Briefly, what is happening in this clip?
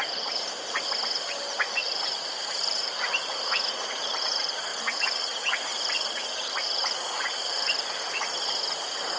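A night chorus of insects and frogs at a waterhole: a steady high trilling, with a high pulsing call repeated in an even rhythm and short clicking calls scattered through.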